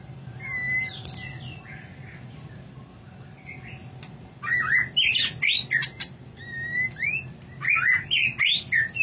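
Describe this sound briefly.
White-rumped shama (murai batu) singing in bouts of fast, varied whistled phrases with short pauses between them.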